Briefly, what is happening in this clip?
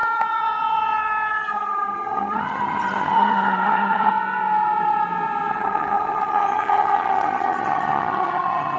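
Fire truck sirens.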